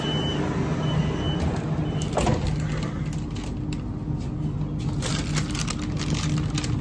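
Metro train carriage with a steady low hum. A high door-warning beep repeats about once a second and stops after two seconds, followed by a single knock about two and a half seconds in, as the doors shut.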